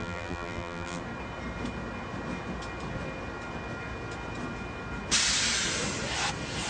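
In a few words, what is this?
freight train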